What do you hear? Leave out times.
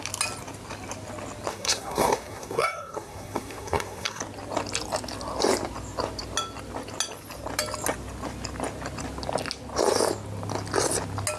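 Close-up eating sounds: chewing and crunching on fried corn fritters, with irregular wet clicks and crackles, and fingers scraping food through sambal in a stone mortar. A steady low hum runs underneath.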